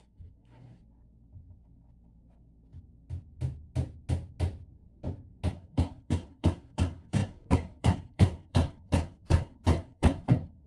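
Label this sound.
hammer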